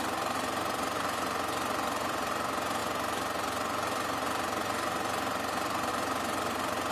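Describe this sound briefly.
Super 8 film projector running: a steady mechanical whirr and fast, even rattle of the film transport at a constant level.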